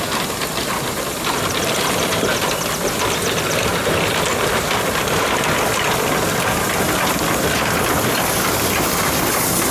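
Shay geared steam locomotive No. 5 working along the track, its rapid, even exhaust chuffs and hiss of steam growing louder as it draws near and passes.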